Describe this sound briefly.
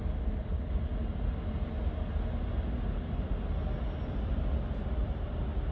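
Passenger train rolling through a rail yard: a steady rumble of the coaches on the tracks.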